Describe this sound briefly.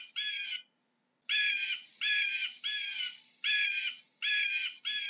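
Bald eagle calling.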